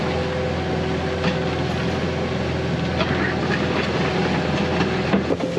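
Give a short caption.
Tracked skid steer's diesel engine running at a steady speed as it pushes a road-grader attachment, with dirt, rocks and brush scraping and crackling against the blade throughout.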